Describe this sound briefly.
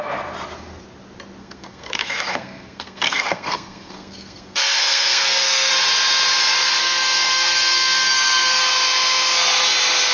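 Rapid hammering of nails into a wooden birdhouse roof, a series of sharp knocks, broken by a brief pause.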